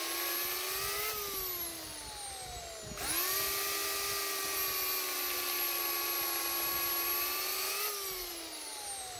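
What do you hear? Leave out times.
Corded electric chainsaw cutting through logs.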